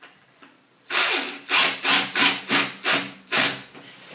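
Cordless drill-driver driving a screw in about seven short bursts, starting about a second in and stopping near four seconds.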